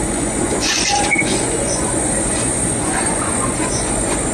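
Insects, likely crickets, making a steady high-pitched drone. About a second in comes a brief clatter of small clicks.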